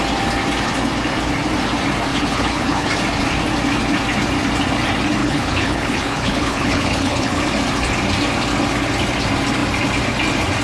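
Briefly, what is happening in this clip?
Saltwater reef aquarium's water circulation running: a steady rush of moving water with a low pump hum underneath.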